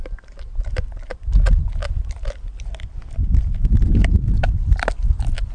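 Doberman gnawing a raw frozen pig's foot close to the microphone: irregular sharp clicks and crunches of teeth on bone and frozen meat, over a low rumbling that swells about halfway through.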